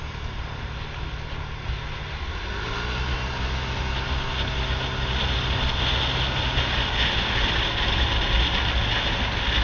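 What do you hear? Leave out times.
Single-cylinder 150 cc scooter engine running at cruising speed under heavy wind rush on the microphone.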